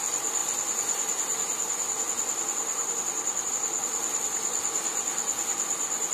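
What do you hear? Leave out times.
A puri deep-frying in hot oil in a kadai, with the oil sizzling and bubbling steadily around it as it is pressed and turned. A continuous high-pitched trill with a fast, even pulse runs over the sizzle and is the loudest part of the sound.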